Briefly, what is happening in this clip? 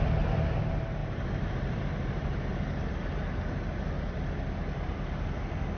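Heavy truck diesel engine running steadily at close range.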